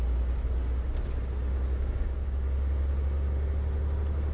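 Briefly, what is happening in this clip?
Steady low engine drone and road noise of a Volvo VNL860 semi truck driving on the highway, heard inside the cab. The drone changes in pitch and level a few times.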